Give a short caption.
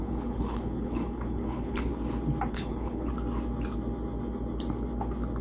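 Close-mouthed chewing of crispy breaded chicken wings, with scattered small crunches and wet mouth clicks over a steady background hum.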